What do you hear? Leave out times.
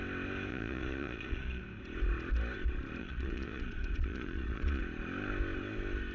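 Pit bike's 140 cc YX single-cylinder engine revving up and down on a rough climb.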